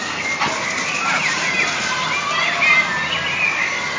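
Woodland birds chirping and singing faintly, with a few brief rustles of dry leaf litter underfoot.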